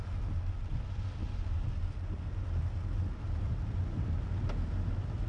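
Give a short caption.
A car driving through torrential rain, heard from inside the cabin: a steady low rumble of tyres on the flooded road, with the hiss of rain and spray.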